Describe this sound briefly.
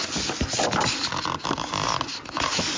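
Pages of a hardcover picture book being turned: paper rustling and scraping, with a few short taps along the way.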